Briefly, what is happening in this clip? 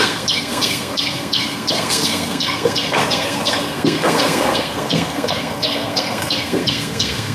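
Outdoor forest ambience.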